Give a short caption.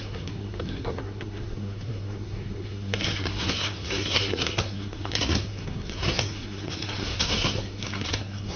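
A small terrier tearing and chewing a crinkly packet.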